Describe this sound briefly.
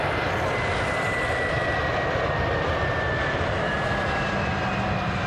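Airbus A320 airliner's twin jet engines on final approach: a steady rushing jet noise that grows louder as the plane nears and passes, with a high whine that falls in pitch as it goes by.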